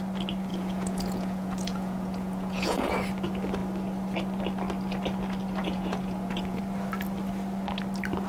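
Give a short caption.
Close-miked eating sounds.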